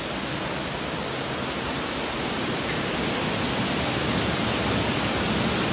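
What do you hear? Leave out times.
Loud steady rush of floodwater.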